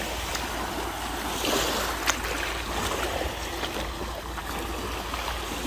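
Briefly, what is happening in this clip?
Sea surf washing onto the shore as a steady noisy hiss.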